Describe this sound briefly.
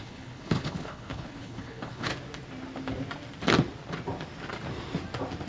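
Kitten scrambling among bed pillows and bedding: a quiet room with a few soft taps and rustles.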